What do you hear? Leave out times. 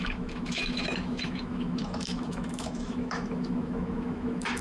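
Someone eating with a fork: light clicks and scrapes of the fork against the dish and container, with chewing, over a steady low hum.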